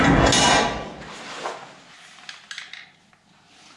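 A second-long metal clatter and scrape from the electric winch being handled on its mount, fading out by about one and a half seconds in, followed by a few faint clicks.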